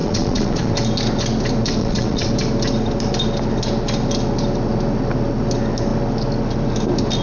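Light metallic jingling and clinking of collar tags on English golden retriever puppies as they play-wrestle, a quick run of small clicks that thins out in the middle and picks up again near the end.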